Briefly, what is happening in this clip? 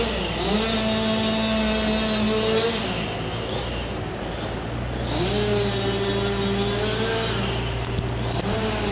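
A tram running past on a city street, with steady traffic noise.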